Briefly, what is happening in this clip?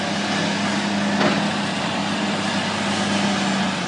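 Heavy diesel earthmoving machinery, a Caterpillar excavator working with a dump truck, running loud and continuously.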